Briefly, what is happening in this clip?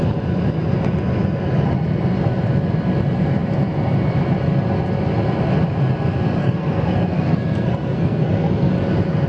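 Cabin noise of a jet airliner climbing just after takeoff. The engines and the airflow make a steady, loud, deep rumble with a few faint steady whining tones above it.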